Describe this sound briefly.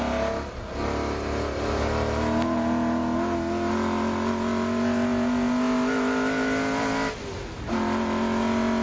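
Shelby Cobra's Ford V8 heard onboard under hard acceleration, its pitch climbing steadily through each gear. There are short breaks where the pitch drops back at the shifts, and quieter stretches where the driver lifts off, before it pulls again.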